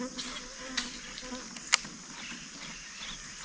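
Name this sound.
insect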